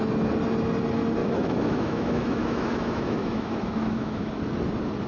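Honda CB650F's inline-four engine holding a steady note while cruising at freeway speed, under an even rush of wind and road noise.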